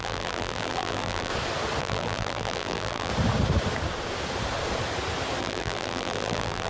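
A fast, strongly flowing mountain river rushing steadily, an even wash of water noise, with a couple of brief low thumps about halfway through and near the end.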